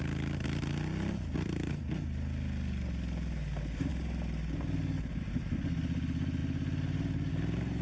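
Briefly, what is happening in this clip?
Honda Transalp XL750's parallel-twin engine running under load, its revs rising and falling again and again through the throttle and gear changes, with scattered knocks and clatter from the bike over rough ground.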